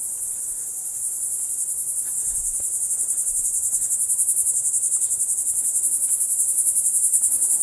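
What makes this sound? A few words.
insect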